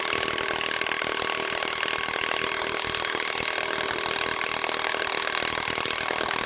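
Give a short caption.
Porter-Cable 20-volt half-inch cordless impact wrench driving a long lag screw into a wooden beam.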